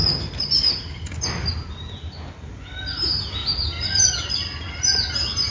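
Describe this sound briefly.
Small birds chirping: many short, high calls repeating throughout over a steady low rumble.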